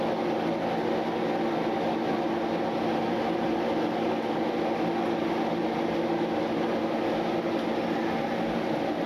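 Steady whirring hum of a fan motor: an even hiss with several steady humming tones, loud and unchanging throughout.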